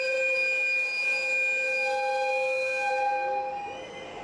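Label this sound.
locomotive whistle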